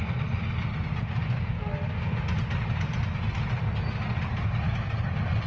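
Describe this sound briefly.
Diesel-hauled passenger train crossing a girder bridge.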